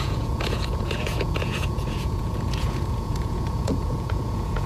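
Light plastic clicks and ticks as the cap of a plastic sauce bottle is twisted open, most of them in the first two seconds, then a tap at about four seconds as the bottle is set down on the table. Under it, the steady low hum of a train carriage with a faint steady tone.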